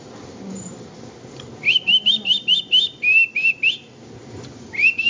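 Rapid series of short, rising whistled notes, about seven a second, in two runs of about two seconds each: the first starts about one and a half seconds in and drops a little in pitch halfway, the second starts about four and a half seconds in.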